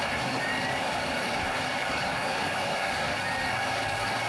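Thermomix TM5 food processor running its blade at high speed, pureeing hot cooked tomatoes into sauce: a loud, steady motor whir. A low steady hum joins about three and a half seconds in.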